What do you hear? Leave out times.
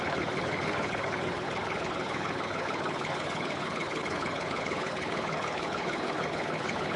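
Tractor engine running steadily, a dense clattering rumble at an even level.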